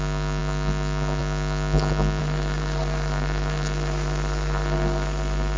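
Steady electrical mains hum from the sound system, an even stack of tones, with a few faint clicks.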